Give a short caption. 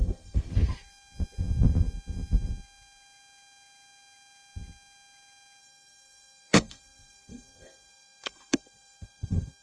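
Wind buffeting the microphone in irregular gusts, with a steady faint whine from a faulty microphone underneath.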